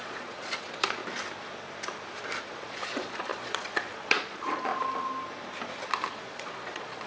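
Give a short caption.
Handling of a cardboard-and-plastic doll box as the doll is worked free of its packaging: scattered small clicks and crinkles.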